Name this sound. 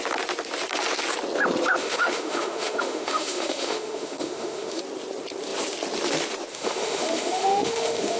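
rain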